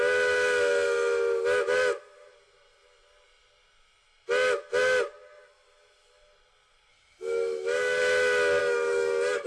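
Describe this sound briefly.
Norfolk & Western #475, a 4-8-0 steam locomotive, sounding its multi-chime steam whistle: two long blasts, two short ones and a final long one, the standard grade-crossing signal. Each blast is a loud chord of several tones.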